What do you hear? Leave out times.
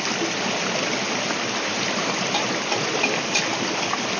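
Small rocky forest stream rushing and splashing over stones in a steady flow.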